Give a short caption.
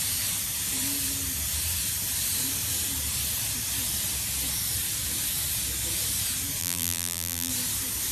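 Air spray gun with a gravity-feed cup spraying paint in a steady hiss.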